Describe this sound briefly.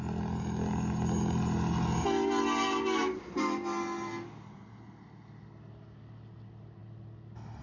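Semi trucks passing on a highway, their diesel engines rumbling louder as each approaches. Each sounds an aftermarket train horn as it goes by, four loud multi-note chord blasts in all, some sliding down in pitch as the truck passes.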